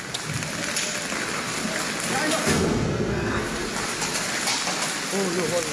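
Hail and heavy rain pelting a wet paved surface, a dense steady patter that swells about halfway through. A person's voice is heard briefly near the end.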